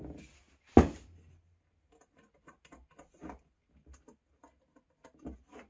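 Small parts being handled and set down: a brief rustle, a sharp clack about half a second in, then scattered light clicks and taps.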